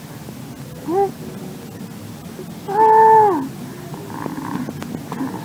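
A baby vocalizing while feeding from a bottle: a short, high coo about a second in, then a longer, louder coo a little past the middle.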